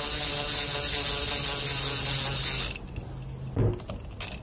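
A DeWalt 20V MAX XR brushless cordless drill runs steadily on a gentle, low setting, driving a screw that taps its own thread into plastic and aluminium. The motor stops about three seconds in, and a sharp knock follows just under a second later.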